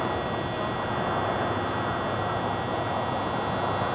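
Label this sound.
background noise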